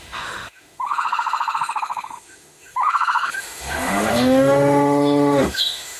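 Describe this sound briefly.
A run of separate animal calls.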